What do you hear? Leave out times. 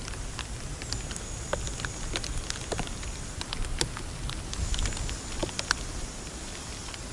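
Light rain pattering: scattered, irregular sharp ticks of drops all through, over a low rumble.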